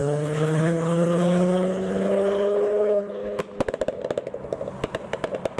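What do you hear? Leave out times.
Ford Fiesta ST hatchbacks accelerating hard, the engine note climbing in pitch and dropping back at each gear change, several runs in a row.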